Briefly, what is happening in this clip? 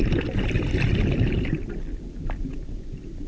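A scuba diver breathing through a regulator, heard underwater: a short hiss of inhalation through the demand valve.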